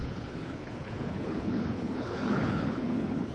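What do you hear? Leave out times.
Wind rushing over the microphone of a paramotor pilot in flight, a steady low rumble.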